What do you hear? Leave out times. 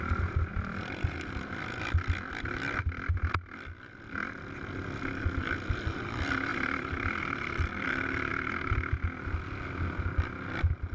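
Race quad's engine running hard under throttle, heard from a camera mounted on the machine with wind buffeting the microphone; the engine pitch rises and falls with the throttle.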